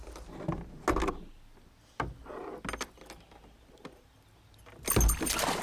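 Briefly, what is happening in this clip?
Knocks, taps and rattles of fishing gear being handled in a plastic kayak.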